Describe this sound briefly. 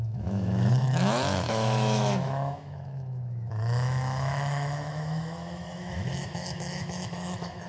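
Race car engines lapping a dirt circuit, revving hard, with the pitch climbing and dropping again and again as the cars accelerate and lift for the corners.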